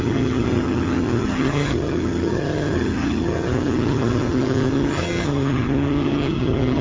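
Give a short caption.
KTM 250 XC-F dirt bike's single-cylinder four-stroke engine revving hard around a motocross track.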